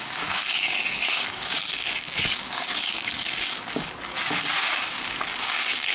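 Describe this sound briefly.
Hands squeezing and crushing a crumbly white slime mass, giving dense crunching and crackling in repeated squeezes.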